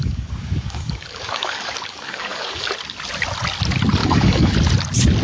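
Wind buffeting the microphone in a low, uneven rumble that grows stronger about three and a half seconds in, with faint scattered clicks and a short hiss near the end.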